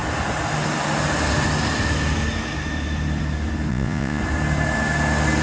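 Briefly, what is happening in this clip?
GWR Class 165 diesel multiple unit running in alongside the platform.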